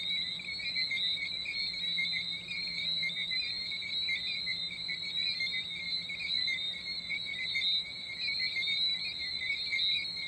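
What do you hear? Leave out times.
A dense chorus of tree frogs: many short, high calls overlapping without a break at two pitches, with a faint steady low hum underneath.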